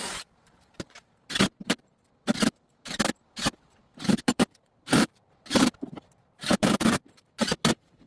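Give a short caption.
Cordless drill/driver driving screws into pine boards in a run of short, evenly spaced bursts, with sharp knocks of wood and tools being handled before and after.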